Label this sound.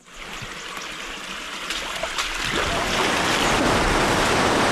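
river rapids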